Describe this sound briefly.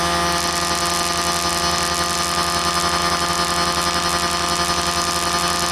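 Aircraft motor and propeller running at a steady speed, heard through a small onboard camera.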